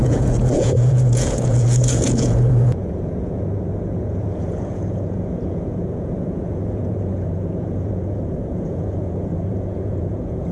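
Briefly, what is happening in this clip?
A black Labrador splashing into river water.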